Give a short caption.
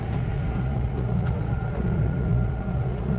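McCormick MC130 tractor engine running steadily under load, heard from inside its cab, as it pulls a 32-disc harrow through the field.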